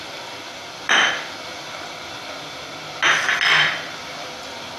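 A spoon knocking against a dish three times: once about a second in, then twice in quick succession about three seconds in, each with a short ring.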